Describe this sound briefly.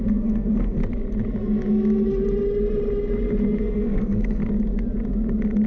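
Steady motor hum with a few pitched tones that sag and rise slightly, and scattered small clicks and rattles, from the vehicle carrying the camera along a paved path.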